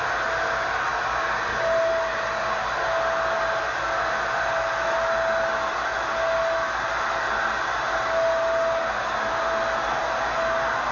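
Steady whooshing of a small electric blower motor, with a faint whine that comes and goes.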